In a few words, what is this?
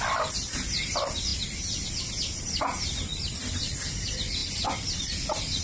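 chicken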